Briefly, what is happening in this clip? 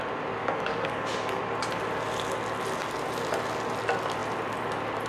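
Egg sizzling in a square nonstick pan on an induction cooktop, with a wooden spoon and a ladle scraping and tapping against the pan as the omelette is rolled.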